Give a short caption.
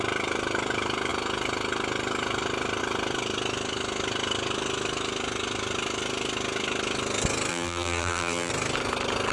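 Motorized outrigger boat (bangka) engine running steadily under way, with wind and water rushing past the hull.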